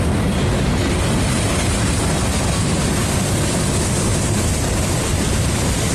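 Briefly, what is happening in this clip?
A freight train of empty covered hopper cars rolling past at a grade crossing, with wheels clattering over the rails and crossing.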